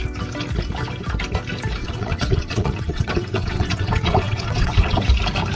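Water in a cooking pot heating up on the stove, with many small irregular bubbling and dripping sounds; it is not yet at the boil.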